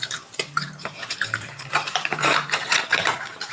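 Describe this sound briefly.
Gum chewing close to the microphone: irregular sharp clicks and smacks throughout.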